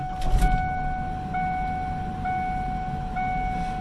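A 1995 Ford F-150's dashboard warning chime dinging in a steady repeat, a bit under once a second. Beneath it the truck's 351 Windsor 5.8-liter V8 starts with a brief loud burst about half a second in and then runs at a low idle.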